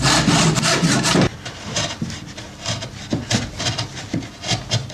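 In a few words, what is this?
hand saw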